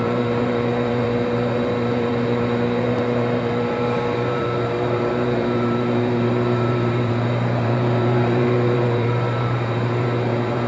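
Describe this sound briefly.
Steady low machine hum with a buzzy edge, several steady tones over a low drone that does not change: the running equipment of a large indoor hall, heard as room tone.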